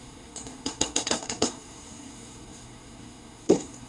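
A quick run of light clicks and taps about a second in, then a single louder knock near the end: a small glitter jar being handled and set back down on the worktable.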